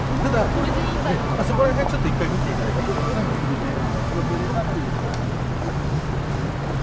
Tokyo, Bunkyō, bridge - full moon contemplation
a few people standing on the bridge, looking a big, full moon on the horizon. busy district, many people walking in all directions, probably because it's close to the Tokyo university. trains arriving at the nearby Ochanomizu station. echoes bouncing off the tall buildings around.
北葛飾郡, 日本, April 2013